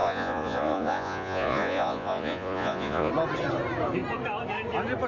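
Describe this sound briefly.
Speech only: a man talking, with the chatter of people around him.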